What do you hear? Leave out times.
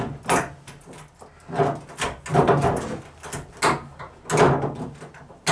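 Thin sheet-metal car body panels of a cut-down Toyota Tercel knocking and rattling under hand work as trim is fitted onto the cut edge.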